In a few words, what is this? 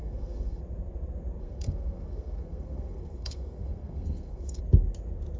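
kitten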